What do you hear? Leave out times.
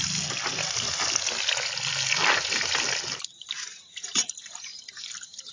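Fish frying in hot oil in a wok, a loud steady sizzle with crackles.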